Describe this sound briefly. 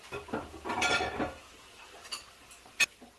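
Kitchen utensils knocking and scraping against bowls: a ladle stirring pancake batter and chopsticks mixing chopped pork and green onion.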